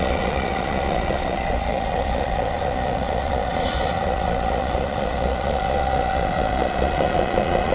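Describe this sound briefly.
Sound unit of a 1/14-scale metal hydraulic RC bulldozer playing a simulated diesel engine, idling steadily.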